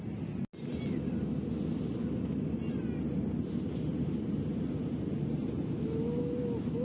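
Steady cabin noise of a jet airliner in cruise: a deep, even rush of engine and airflow. The sound cuts out for an instant about half a second in, then resumes unchanged.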